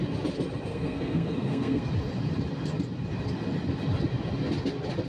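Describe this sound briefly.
Moving express passenger train, heard from the side of a coach: the steady rumble and rush of the train running along the track.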